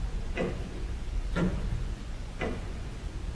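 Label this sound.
clock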